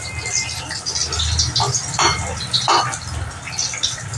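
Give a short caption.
Eggplant slices sizzling steadily as they deep-fry in hot oil in a metal kadai.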